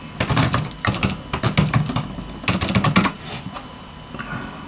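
Typing on a computer keyboard: a quick run of keystrokes for about three seconds, entering a short command.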